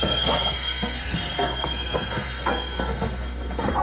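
Strasburg Rail Road No. 89, a 2-6-0 steam locomotive, rolling slowly past at close range: irregular metallic clicks and clanks from its wheels and running gear, often in pairs, over a steady low rumble. A brief high tone near the end.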